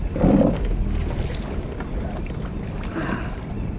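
Wind buffeting the microphone and sea water moving against the hull of a small fishing boat, a steady low rumble, with a short muffled sound about half a second in.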